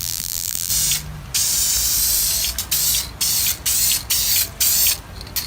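Aerosol spray can spraying tint onto a headlight lens, an even hiss in bursts broken by short pauses, the first about half a second in and several more later.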